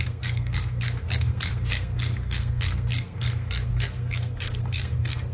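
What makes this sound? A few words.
ratchet screwdriver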